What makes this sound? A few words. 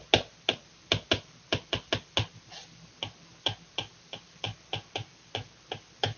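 stylus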